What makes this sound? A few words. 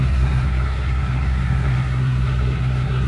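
loader engine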